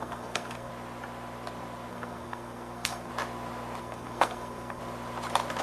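Scattered light plastic clicks and ticks as a replacement laptop keyboard is handled and pressed down into the laptop's deck. The strongest clicks come about two and a half seconds in and about four seconds in, over a faint steady hum.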